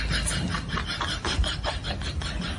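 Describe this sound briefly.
Rapid snickering laughter, a string of short, quick pulses.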